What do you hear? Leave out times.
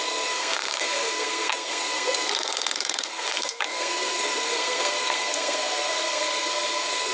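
Plywood caddy parts being handled on a wooden workbench: a short scrape, a sharp knock.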